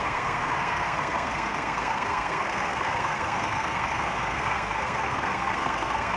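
Akechi Railway diesel railcar idling, a steady engine drone.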